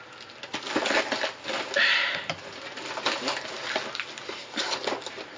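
A parcel box being opened by hand and its packaging handled: irregular crackling and crunching of cardboard and wrapping, with a short hissing tear about one and a half seconds in.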